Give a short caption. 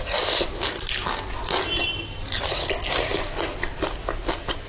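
Close-miked eating sounds: wet chewing with many irregular, sharp crunches and clicks as food is bitten and chewed.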